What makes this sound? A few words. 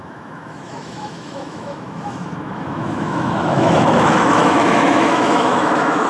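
vehicle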